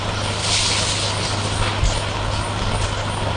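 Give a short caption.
A steady low hum.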